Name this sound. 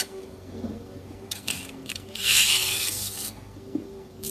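knife sharpening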